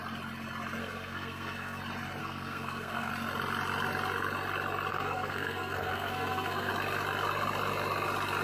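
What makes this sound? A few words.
tractor engine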